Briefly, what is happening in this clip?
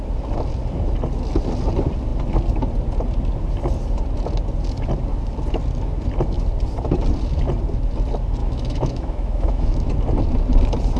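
Jeep Wrangler JK driving slowly over a rough, wet dirt trail, heard from inside the cab: a steady low engine and road rumble with frequent creaks, knocks and rattles from the body and suspension.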